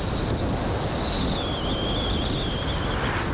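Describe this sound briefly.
Steady traffic and road noise.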